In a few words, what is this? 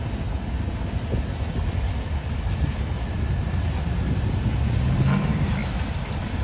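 freight train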